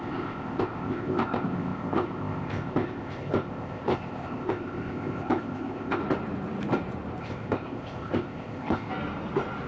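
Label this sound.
train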